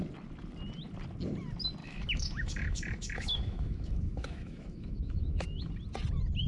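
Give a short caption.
Songbirds singing.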